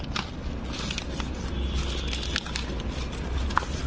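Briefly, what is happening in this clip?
Cardboard and plastic stretch wrap rustling and crackling as hands pull apart a torn parcel, with scattered small clicks and crinkles.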